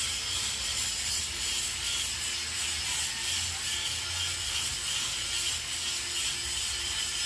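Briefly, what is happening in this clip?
Handheld power tool working on a steel security grill.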